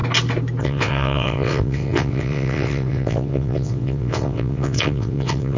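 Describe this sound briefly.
A person chewing food close to the microphone, with many small crunches and mouth clicks, over a steady low hum.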